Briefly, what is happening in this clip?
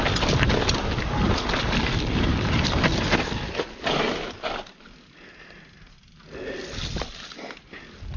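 Mountain bike descending a dirt singletrack: steady rumble and rattle of tyres and bike over the rough trail, with wind on the microphone.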